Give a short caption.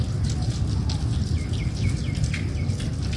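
Steady rain falling on water.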